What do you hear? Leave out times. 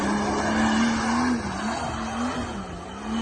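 Off-road 4x4 engines revving hard under load in loose sand, their pitch rising and falling.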